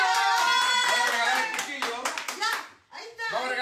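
A few people clapping and shouting excitedly, dying away about three seconds in.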